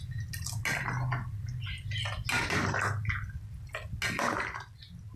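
Spoon stirring a pot of simmering vegetable soup: several short scrapes and clinks against the pot with wet sloshing of the vegetables, over a steady low hum.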